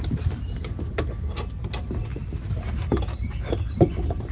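Golden retriever puppies' paws and claws pattering and scuffling on wooden deck boards as they jostle together, giving irregular light clicks with a couple of soft bumps about four seconds in.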